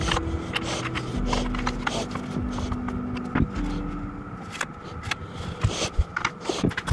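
A Stanley transitional hand plane, wooden body and cast-iron parts, being handled and turned over on a workbench: scattered light clicks and taps, with a few sharper knocks in the second half.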